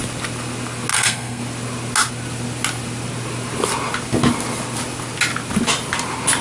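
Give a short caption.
Irregular small plastic clicks from a new wireless gaming mouse being handled, switched and button-clicked while it fails to respond. A low steady hum runs underneath.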